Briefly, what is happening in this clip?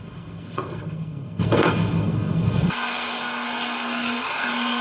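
Wooden parts handled and rubbed together.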